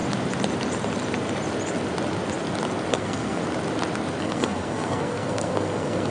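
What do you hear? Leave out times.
Steady rain falling on open water, an even hiss with scattered faint drop ticks.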